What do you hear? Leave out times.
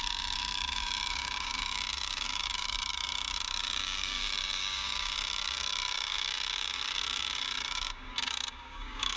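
Yamaha dirt bike engine running steadily under way, heard from the rider's helmet camera with wind noise on the microphone.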